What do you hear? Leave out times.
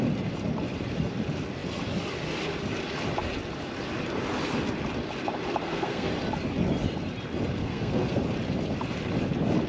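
Wind buffeting the microphone of a camera on a fixed-gear bicycle riding through city traffic, with steady road and traffic noise underneath.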